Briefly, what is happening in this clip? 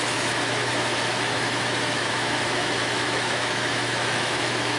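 Small sanding drum spinning in a drill press, grinding against an acrylic workpiece pressed to it by hand, over a vacuum running steadily to pull away the acrylic dust.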